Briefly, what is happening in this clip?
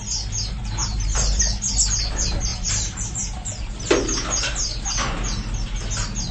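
A flock of small aviary birds chirping constantly, many short high chirps overlapping, with a few brief soft thumps scattered through and a low steady hum underneath.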